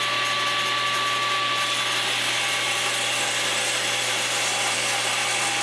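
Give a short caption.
Table saw switched on and running steadily, ripping a length of 2x4 lengthwise into a narrow strip.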